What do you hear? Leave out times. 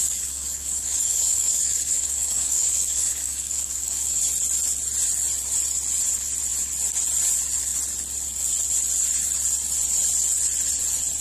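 Steady high-pitched hiss over a low hum, unchanging throughout.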